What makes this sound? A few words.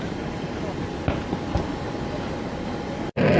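jet engine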